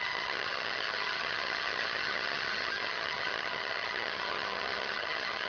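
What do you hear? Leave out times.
Radio static: a steady hiss with faint whistling tones drifting in and out.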